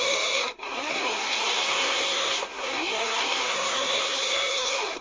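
Greenworks Pro 80V brushless cordless chainsaw whining at high speed as it cuts through a log. The motor cuts out briefly twice and winds back up in pitch over about a second each time, then its pitch falls near the end.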